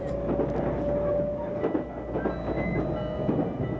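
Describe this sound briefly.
Odakyu limited express train heard from inside the passenger car: a motor whine rising slowly and steadily in pitch as the train gathers speed, over a steady running rumble and scattered clicks of the wheels on the track.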